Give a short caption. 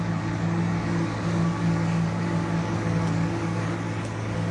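Concrete paving machine running steadily close by: a loud, even mechanical drone with a constant low hum.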